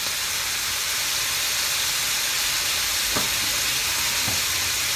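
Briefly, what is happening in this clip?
Green beans and beef sizzling in a hot nonstick frying pan, a steady frying hiss.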